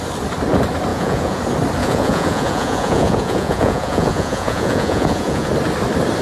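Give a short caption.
Freight cars of a long mixed freight train rolling past, their steel wheels running on the rails in a loud, steady rumble.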